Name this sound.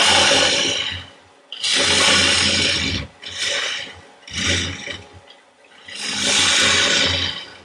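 wood lathe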